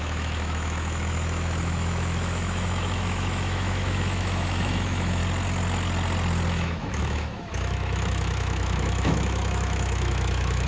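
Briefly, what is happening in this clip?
Swaraj 744 XT tractor's three-cylinder diesel engine running at a steady idle.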